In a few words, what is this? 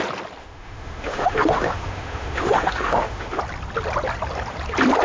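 lapping water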